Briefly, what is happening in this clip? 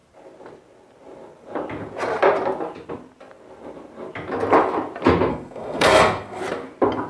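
Hand shears cutting a strip of sheet metal: a series of uneven snips and clicks.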